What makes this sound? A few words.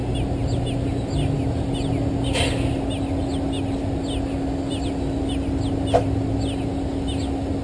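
birds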